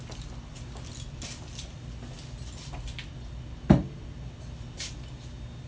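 A bottle set down on a countertop with a single loud knock about four seconds in, over a low steady room hum with faint scattered clicks.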